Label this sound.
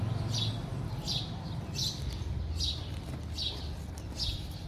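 bird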